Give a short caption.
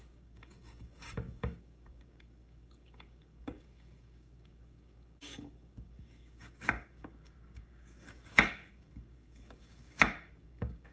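Chef's knife slicing through carrot and knocking on a wooden cutting board.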